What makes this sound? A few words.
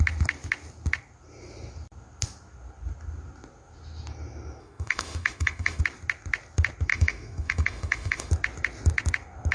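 clicking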